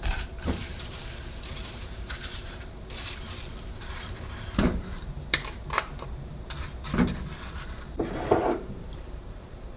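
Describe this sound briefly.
Wooden spatula stirring chopped vegetables in an earthenware pot, with irregular knocks and scrapes against the pot.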